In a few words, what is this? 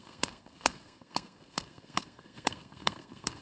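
snapping twigs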